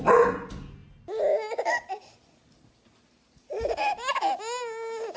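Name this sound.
baby laughter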